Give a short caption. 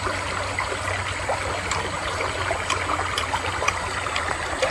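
Shallow river running over stones, a steady babbling with faint scattered ticks.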